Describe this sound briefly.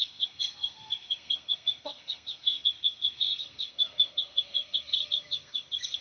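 Backyard chickens feeding.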